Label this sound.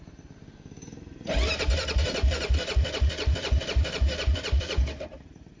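ATV starter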